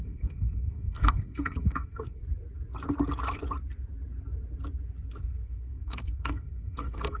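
Low rumble of wind on the microphone, with scattered short clicks and a longer rustle about three seconds in, from hands working bait and fishing line.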